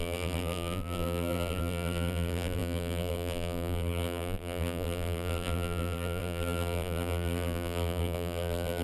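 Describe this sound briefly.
EZGO RXV golf cart driving along a paved cart path, heard from a camera mounted low on its side. A thin drive whine slides up and down in pitch with the cart's speed, over heavy wind rumble on the microphone.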